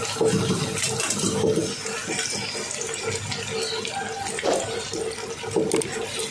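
Whole purple eggplants deep-frying in a pan of hot oil, the oil sizzling and bubbling steadily. A few sharp clicks stand out about four and a half and five and a half seconds in.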